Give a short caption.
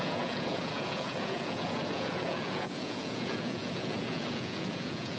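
Steady roar of a blast furnace at work, a dense noisy rumble with no distinct strokes.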